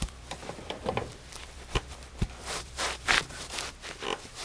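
Leather Sperry Top-Sider boat shoes scuffing and rubbing in short, irregular strokes as feet flex and work them, with a few sharp taps.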